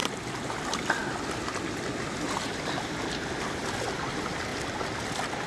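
River water running steadily over a river crossing, with a few faint clicks or splashes near the start.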